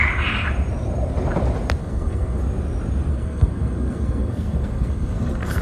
Soundscapes > Nature
Sounds like to animals possibly frogs talking to each other he recording came from a family members house in Florida at 3 am in the morning, it was recorded with an iPhone.